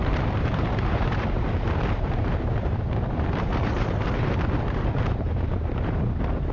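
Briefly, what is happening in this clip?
Heavy wind rush and road noise on a motorcycle-mounted camera at speed.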